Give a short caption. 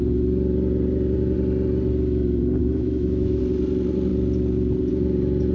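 Yamaha R1's crossplane inline-four through an Austin Racing exhaust, heard from the rider's seat.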